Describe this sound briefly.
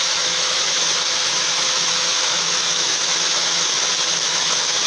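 Angle grinder running with a red polishing pad, buffing the steel blade of a pruner clamped in a vise: a steady motor whine over a hiss of the pad on the metal.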